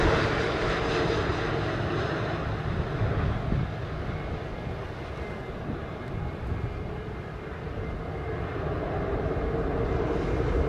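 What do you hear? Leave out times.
Airbus A330-900neo's Rolls-Royce Trent 7000 turbofans on landing approach.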